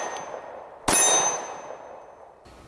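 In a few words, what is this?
gunshots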